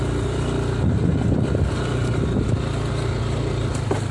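Motorcycle engine running steadily under way on a dirt trail, heard from the rider's seat. Its note turns rough and uneven for about a second, starting about a second in.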